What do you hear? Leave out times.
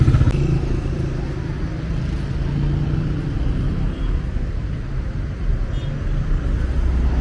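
Road traffic at a busy city square: car engines running and cars passing, heard as a steady low drone.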